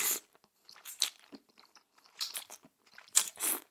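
Mouth noises of eating thick udon noodles: a few short slurps, at the start, about two and a half seconds in and near the end, with wet chewing and small mouth clicks between them.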